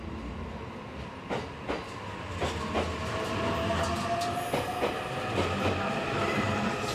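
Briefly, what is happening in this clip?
E653 series electric train pulling out of a station and accelerating past.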